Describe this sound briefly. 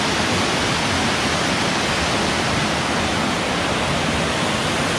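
Steady rush of a fast, white-water creek and waterfall.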